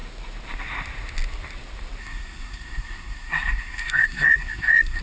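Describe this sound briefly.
A person whistling to a hunting dog (English setter).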